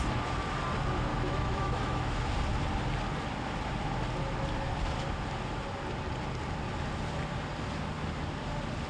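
Steady drone of boat engines on the water, mixed with wind noise on the microphone.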